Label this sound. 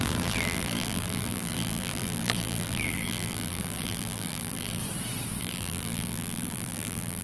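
vehicle engine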